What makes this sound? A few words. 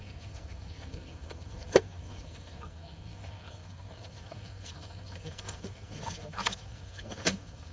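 firewood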